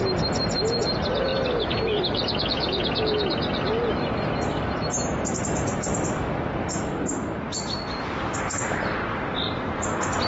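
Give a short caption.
Birds calling and singing.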